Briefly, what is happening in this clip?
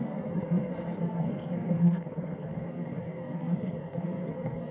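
Homemade metal lathe running, with a steady high whine over a hum and a few sharp clicks.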